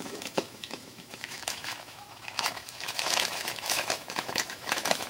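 Small clear plastic baggies crinkling faintly as they are handled, in scattered crackles that grow busier about halfway through.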